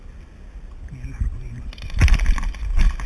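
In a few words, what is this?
footsteps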